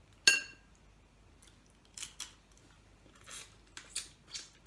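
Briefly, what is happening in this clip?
Steamed blue swimming crab claws being cracked and picked apart by hand: scattered sharp cracks and clicks of shell.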